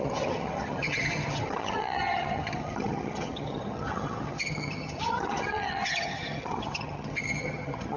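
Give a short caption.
A long tennis rally on a hard court.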